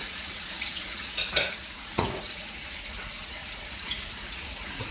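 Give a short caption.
Flour-dredged boneless beef short ribs sizzling in a skillet as they brown, a steady hiss with a few light clicks and knocks.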